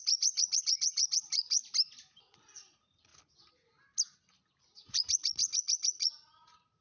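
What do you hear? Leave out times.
Brown-throated sunbird (kolibri kelapa) singing.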